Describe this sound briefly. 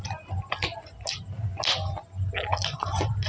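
Close-miked chewing of a fried samosa, with many sharp wet mouth clicks and crackles of pastry.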